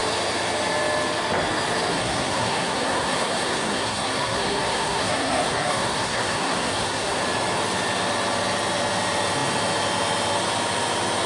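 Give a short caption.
Deckel Maho CNC machining centre running, a steady mechanical whir with several faint steady tones in it.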